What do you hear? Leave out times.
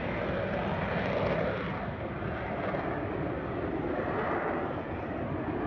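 Engine noise of a display aircraft flying overhead: a continuous loud rumble that swells and eases a little.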